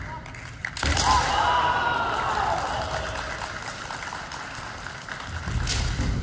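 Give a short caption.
Kendo bout: fencers' kiai shouts, stamping footwork thudding on the wooden gym floor, and a few sharp cracks of bamboo shinai strikes, echoing in a large hall.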